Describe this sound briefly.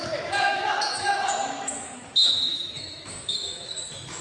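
A basketball bouncing on a hardwood gym floor amid players' indistinct calls, echoing in a large hall.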